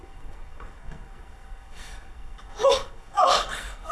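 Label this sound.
woman gasping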